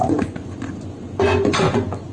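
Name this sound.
saucepan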